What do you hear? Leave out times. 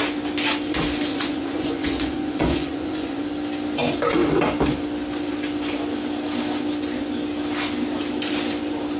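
Chicken pieces frying in butter in a skillet, giving a faint, scattered crackling sizzle over a steady hum. A few knocks and clatters from kitchen items being handled.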